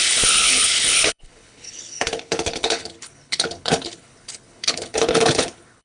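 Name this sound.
power drill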